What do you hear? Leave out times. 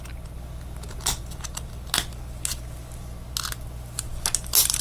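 Steel split ring clicking against the tips of carbon fiber split-ring pliers and a hook eye as it is pried open and worked onto the hook.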